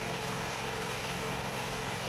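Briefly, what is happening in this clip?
Engine driving the M-50 stone splitter's hydraulic power unit, running steadily.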